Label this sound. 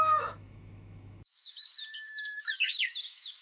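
rooster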